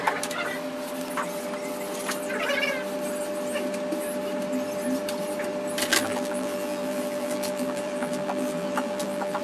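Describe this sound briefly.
Paint roller on an extension pole rolling emulsion paint across a smooth plaster wall, with soft tacky rubbing and occasional squeaks from the roller frame. A steady hum runs underneath.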